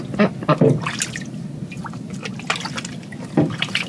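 Young ducks splashing as they bathe in shallow water in a utility sink: a run of splashes in the first second or so, then scattered drips and small splashes.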